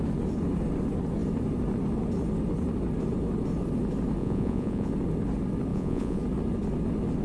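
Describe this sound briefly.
Cabin noise of an Airbus A320neo during its takeoff roll on a wet runway: the jet engines at takeoff thrust and the rumble of the runway make a steady, loud, low noise.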